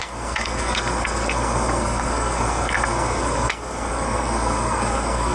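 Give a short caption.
Hard plastic clicks and knocks as the parts of a handheld fan's housing are handled and fitted together.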